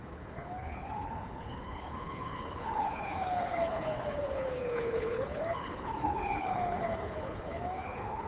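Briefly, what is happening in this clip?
A siren wailing.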